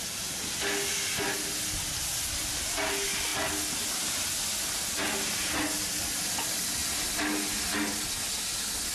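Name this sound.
locomotive air pump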